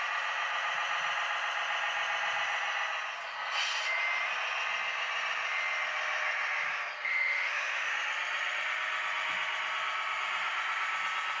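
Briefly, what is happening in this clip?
Sound module of an RC Mercedes-Benz Arocs 8x4 concrete mixer truck playing truck engine noise through a small speaker, thin with no bass.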